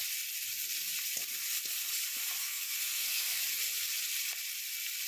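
Small prawns frying in hot oil in a steel wok, a steady loud sizzle with a few sharp crackles.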